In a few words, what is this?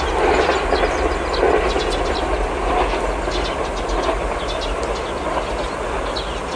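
diesel train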